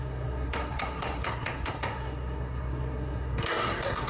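Hand ratchet clicking about seven times, roughly five clicks a second, as the brake hose banjo bolt on the front brake caliper is worked off; then, near the end, a short, louder clatter of ringing metal clinks from the tool and bolt knocking together.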